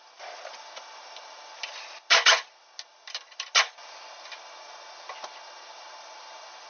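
Sharp metal clinks about two seconds in, then a few lighter ones, as a tap and its holder are handled and fitted into a milling machine's spindle. A steady background noise runs underneath.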